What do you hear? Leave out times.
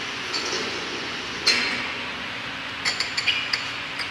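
Empty glass jars clinking against one another and the steel guide rails as a bottle turntable feeds them onto a labeling machine's conveyor, over steady machine noise.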